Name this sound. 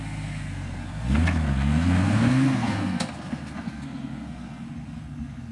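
car engine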